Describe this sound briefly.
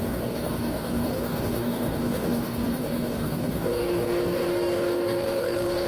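Milling cutter on a horizontal boring mill taking a cut across a large steel block: a steady machining drone with a fast, even pulsing and a high whine held through the cut.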